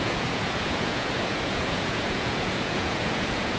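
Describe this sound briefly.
Mountain stream rushing over a rocky bed of stones, a steady, even rush of water.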